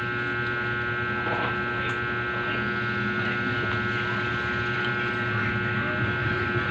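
Steady electrical hum made of several fixed tones, with a sharp click near the end.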